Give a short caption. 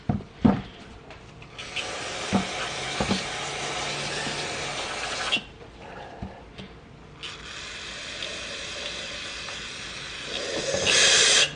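Aerosol brake cleaner sprayed through a straw nozzle into a motorcycle rear brake master cylinder.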